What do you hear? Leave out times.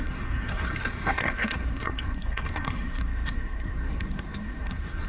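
Scattered light clicks and handling noises as a vinyl sunroof drain hose is pulled out and handled.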